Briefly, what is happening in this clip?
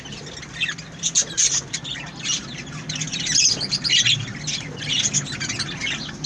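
A flock of budgerigars chattering.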